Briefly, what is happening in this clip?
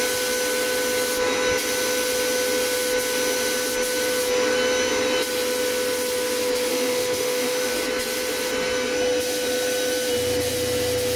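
Sandblast cabinet's blast gun firing grit steadily at an aluminium Yamaha TZR 125 engine casing: a continuous hiss of air and abrasive with a steady tone underneath.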